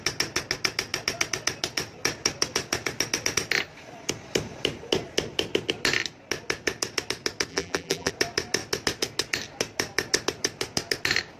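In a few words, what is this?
hammer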